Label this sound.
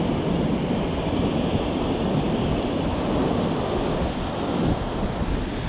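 ocean surf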